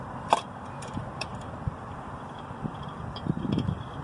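Small handling clicks as a plastic chainsaw intake spacer is pushed onto its studs: one sharp click about half a second in, a few lighter taps, and a short low rustle near the end.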